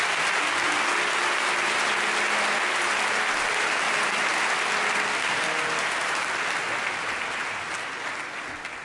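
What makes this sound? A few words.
applause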